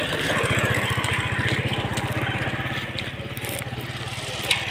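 A small motorcycle engine running as it passes close by: a low, fast-pulsing hum, loudest about a second in and fading after about three seconds.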